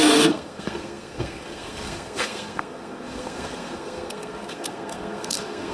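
Cordless drill-driver running steadily as it drives a screw through a plastic Hyfax runner into a plastic sled, stopping abruptly under half a second in. After that come a few faint clicks and small rattles as the next screw is fitted onto the bit.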